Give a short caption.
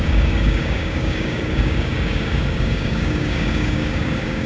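Motorcycle engine running steadily while riding in traffic, with wind rumble on the microphone.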